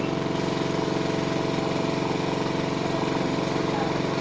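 Small engine running steadily at a constant speed, with a fast, even firing pulse and no change in pitch.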